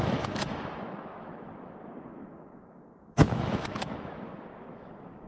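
Two shots from a scoped hunting rifle, about three and a half seconds apart, each loud report rolling away in a long echo over about three seconds.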